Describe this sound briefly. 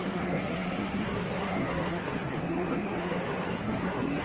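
Snowmobile engine running steadily at trail-cruising speed, a constant engine note under a wide rushing noise.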